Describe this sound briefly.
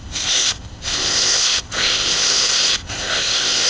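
A gouge cutting into a maple burl bowl blank spinning on a wood lathe: a hissing scrape as shavings come off. It comes in a series of short passes broken by brief gaps.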